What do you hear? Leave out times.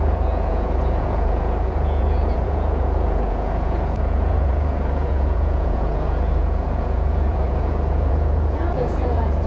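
Steady low rumble of a river cruise boat under way, its engine drone mixed with wind over the open deck, with passengers chattering in the background.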